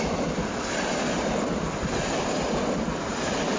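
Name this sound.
passenger train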